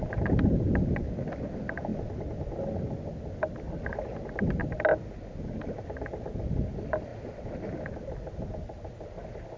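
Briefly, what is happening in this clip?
Water lapping against the hull of a small boat drifting at sea, a low steady rumble under it, with scattered light knocks and clicks from the boat and gear.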